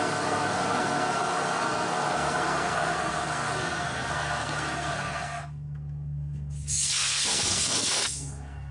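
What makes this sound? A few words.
milling machine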